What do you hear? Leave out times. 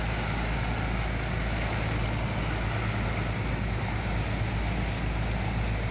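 Sand-slurry pumping machinery running steadily with a deep drone, mixed with the rush and splash of water jets washing sand into slurry in a barge hold.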